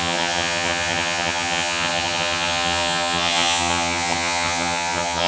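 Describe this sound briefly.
Sandpaper rubbing on brass by hand, in even back-and-forth strokes.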